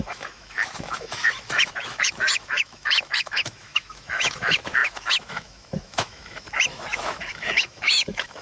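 Newborn warthog piglets squeaking and squealing in many short, high calls, several a second.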